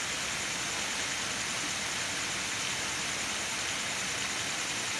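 Steady hiss of outdoor background noise, even and unchanging, with no distinct events.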